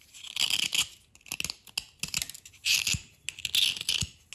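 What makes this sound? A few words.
knife scraping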